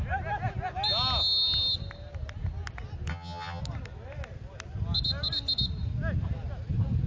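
Sports whistle: one blast of about a second, about a second in, then a quick run of short blasts about five seconds in, over voices shouting across the field.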